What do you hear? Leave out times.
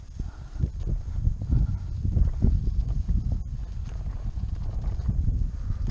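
A bike rolling over a rough, rocky dirt road: a steady rumble and buffeting with irregular clattering knocks from the tires and frame.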